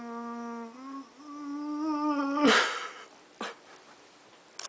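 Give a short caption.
A man's long, strained whining groans, held on one pitch, from straining with effort.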